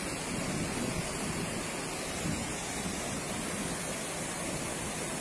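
Muddy floodwater rushing down a town street and pouring over an embankment: a steady noise of running water.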